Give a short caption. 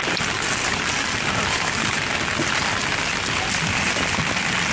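Soft squishing and faint clicks of a wet fish-bait mash being kneaded and pressed by hand, over a steady outdoor hiss.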